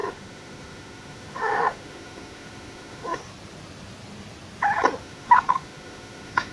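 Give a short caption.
Syrian hamster squeaking in its sleep.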